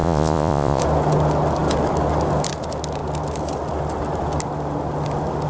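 Wood campfire crackling, with scattered sharp pops, over a steady low rumbling hum.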